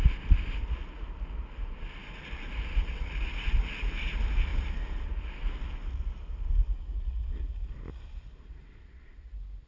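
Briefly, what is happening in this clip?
Wind buffeting an action camera's microphone during a downhill ski run.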